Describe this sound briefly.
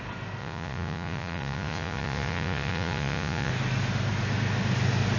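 Diesel locomotives running at speed: the deep, steady throb of a KiwiRail DX-class diesel with horn blasts, one falling in pitch as it passes.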